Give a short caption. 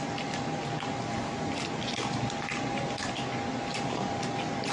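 French bulldog chewing as it eats, a scatter of small sharp clicks and smacks, over a steady faint tone.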